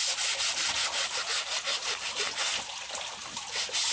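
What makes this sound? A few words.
sandpaper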